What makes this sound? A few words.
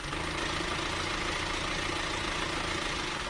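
truck engine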